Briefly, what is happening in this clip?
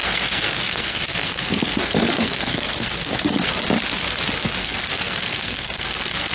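Footsteps crunching and squeaking through fresh snow lying on older frozen snow, in irregular groups of short crunches.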